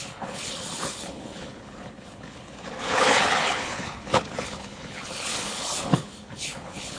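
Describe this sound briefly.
Hands squeezing a wet ball of cleaning powder mixed with paste.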